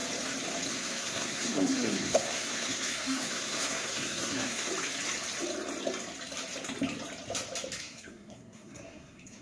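Water gushing from an opened chilled-water pipe of an air-conditioning unit into a plastic bucket as the line is flushed: a steady splashing rush that tapers off and stops about seven and a half seconds in, followed by a few knocks of the bucket being handled.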